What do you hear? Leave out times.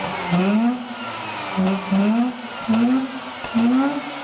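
Mazda RX-8's twin-rotor Wankel rotary engine being revved with the car standing still.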